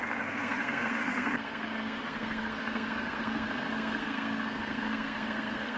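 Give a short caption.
Pelton-wheel micro-hydro turbine and its rewired Smart Drive washing-machine motor generator running: a steady hum under the hiss of the water jet and the flowing stream. The balance of hum and water shifts at a couple of cuts.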